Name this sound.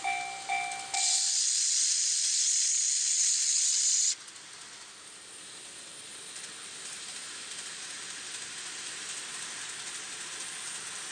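train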